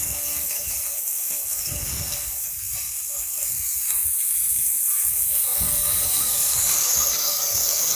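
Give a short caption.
CNC router spindle running at high speed with its bit milling through a plastic sheet: a loud, steady hiss and whine of the cutter chewing plastic.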